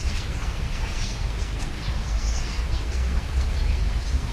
a bunch of starlings arrived at the poplars
(SD702, 2xuNT1)
Berlin, Germany, August 2014